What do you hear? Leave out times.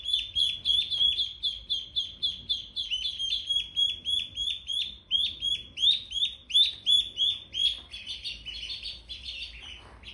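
Ducklings peeping.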